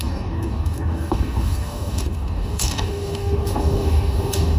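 The ignition key of a Kawasaki Ninja ZX-25R being handled and switched on: a small click, then a sharper click about three seconds in. A steady faint hum starts right after it as the electrics power up, over a low background rumble.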